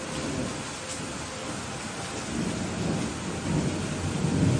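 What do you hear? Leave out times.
Heavy rain falling in a steady hiss.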